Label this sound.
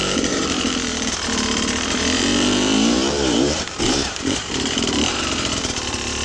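motorcycle engine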